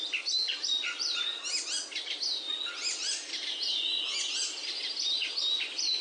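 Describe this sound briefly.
Small birds chirping and twittering, many quick high notes sweeping up and down and overlapping in a busy chorus.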